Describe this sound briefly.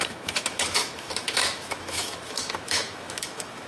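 Irregular sharp clicks and taps of a laptop's plastic and metal top case and keyboard being handled, turned over and worked on by hand.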